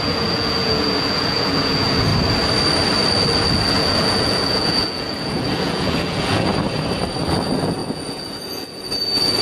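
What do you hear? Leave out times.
Slovak class 263 electric locomotive with its passenger coaches: first rolling in with a steady high squeal of the wheels or brakes as it slows.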